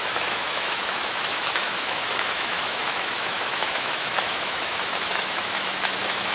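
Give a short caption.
Light rain falling steadily in a garden: an even hiss of rain with scattered individual drops ticking sharply on surfaces.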